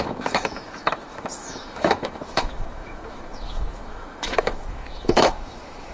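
Plastic MC4 solar cable connectors and Y-branch adapters being unclipped and pulled apart by hand: a string of about seven sharp, irregular clicks and snaps.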